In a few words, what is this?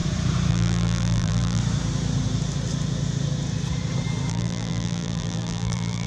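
vehicle engine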